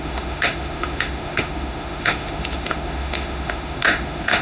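Pencil tip prying and scratching at the paper-wrapped plastic ball of a LOL Confetti Pop toy, giving about six small sharp clicks at irregular intervals. The two loudest come near the end.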